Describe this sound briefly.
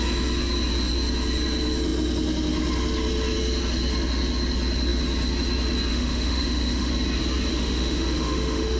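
Bandsaw running steadily and cutting through a thick wood burr that is turned against the blade on a circle-cutting jig.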